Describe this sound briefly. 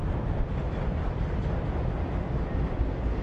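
Freight train of autorack cars rolling steadily past: continuous rumble and clatter of steel wheels on rail.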